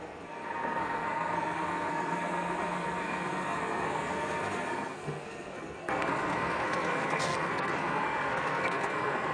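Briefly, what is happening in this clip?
Ikarus 395 coach on a Scania chassis heard from inside while under way: engine and drivetrain running with a steady high whine.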